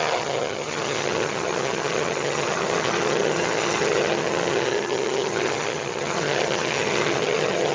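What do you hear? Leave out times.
Many full-size demolition derby cars' engines revving hard and dropping back, over and over, several at once and overlapping in a loud, continuous din.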